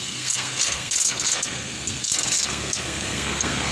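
Metallic clinking and jangling of a steel rebar cage and its tie wire being handled, in a string of short jingles over the first three seconds or so.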